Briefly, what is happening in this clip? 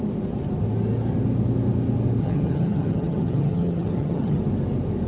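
2021 New Flyer XDE40 Xcelsior diesel-electric hybrid city bus running, heard from on board: a steady low drone of the drivetrain.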